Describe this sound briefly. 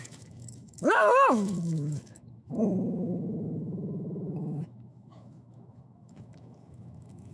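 Small long-haired dog vocalising in a grouchy mood.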